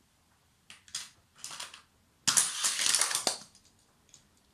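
A hand rummaging among hard toy cars off to the side: a few soft rustles, then a dense clattering burst of many small clicks lasting about a second, a little past halfway through.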